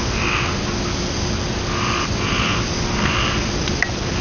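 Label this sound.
frog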